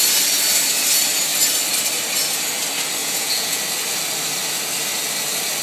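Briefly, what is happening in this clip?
Drum coffee roaster discharging roasted beans into its cooling tray.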